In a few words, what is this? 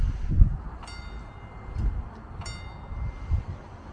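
crossing bell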